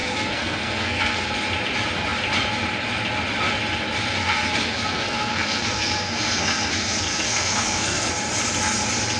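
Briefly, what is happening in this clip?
Large motor-driven lathe running steadily while a cutting tool shaves a tamarind-wood log, a continuous hiss of cutting over the machine's hum.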